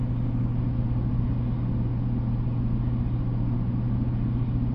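A steady low hum over a constant hiss, unchanging throughout.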